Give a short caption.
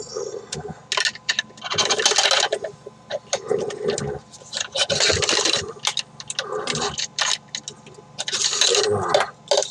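Plastic gadget and its cables handled close to the microphone: irregular clicks, rattles and rubbing in uneven clusters.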